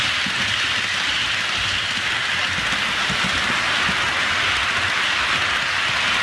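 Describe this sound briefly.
HO scale model freight train rolling along sectional track with plastic roadbed.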